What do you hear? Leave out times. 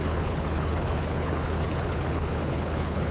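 Single-engine propeller light aircraft in cruise: the piston engine and propeller drone steadily, a low hum under a constant rush of air, unchanging throughout.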